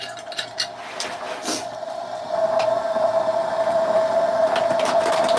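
Light clicks and clinks of coffee brewing gear being handled on a table. From about two seconds in, a steady even tone sets in and slowly grows louder.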